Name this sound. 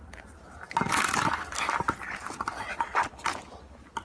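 dog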